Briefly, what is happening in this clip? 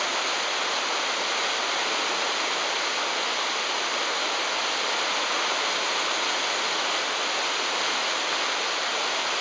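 Whitewater rapids of a rocky river rushing steadily.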